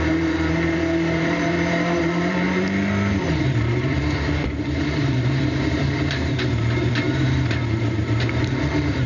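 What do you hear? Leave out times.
A 1300 stock car's engine at racing speed, heard from inside the cockpit.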